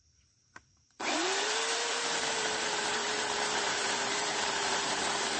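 Small electric chainsaw switched on about half a second in. Its motor whines up to speed at once and then holds a steady pitch as it saws into a branch two to three inches thick.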